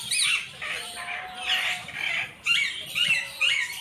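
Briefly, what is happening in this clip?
Alexandrine parakeets squawking.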